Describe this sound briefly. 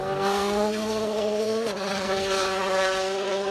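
A 2017 Ford Fiesta WRC rally car's 1.6-litre turbocharged four-cylinder engine running hard on gravel, revving up and dropping back again and again through the gears.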